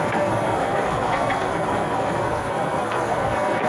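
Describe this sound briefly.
Steady heavy rain mixed with hail, with many small sharp ticks of hailstones striking among the downpour.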